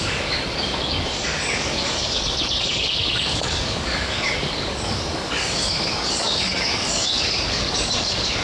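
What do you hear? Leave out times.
Several songbirds singing.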